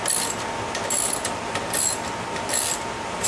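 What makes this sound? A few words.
hand tool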